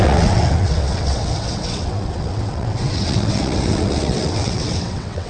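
Steady low outdoor rumble with a faint hiss that slowly fades, and a short click near the end.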